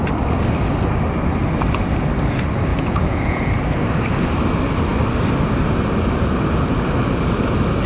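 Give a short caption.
Steady rushing noise of wind buffeting the microphone over water pouring from a dam outlet.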